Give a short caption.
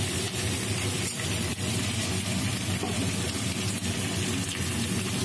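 Potato wedges frying in hot oil in a metal kadai, sizzling steadily, with a metal spatula scraping and turning them around the pan at times.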